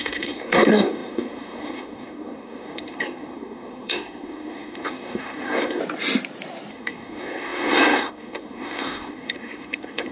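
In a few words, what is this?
metal items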